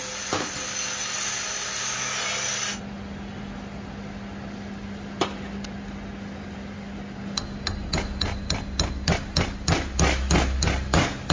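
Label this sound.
hammer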